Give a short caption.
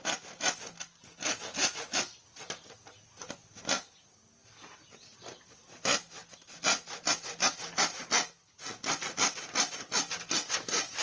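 Hand saw cutting through a green bamboo tube, in fast back-and-forth strokes with a few brief pauses.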